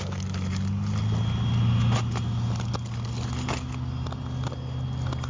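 A nearby engine running steadily, its pitch rising slightly about one and a half seconds in and then holding, with scattered clicks and rustling of camping gear being handled.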